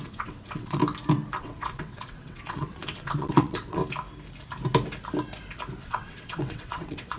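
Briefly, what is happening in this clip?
Bullweiler puppy (bullmastiff–Rottweiler cross) gnawing frozen raw chicken bones, with wet clicks and crunches of its teeth on the bone.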